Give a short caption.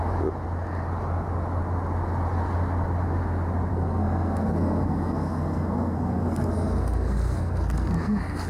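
Outdoor road traffic with wind on the microphone.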